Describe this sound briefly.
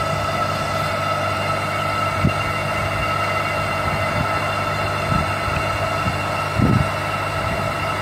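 Aquarium diaphragm air pump running with a steady hum while it inflates a vinyl paddling pool.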